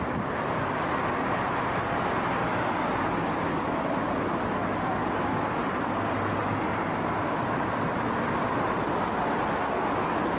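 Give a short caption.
Steady rushing background noise at a constant level, with no distinct knocks or calls standing out.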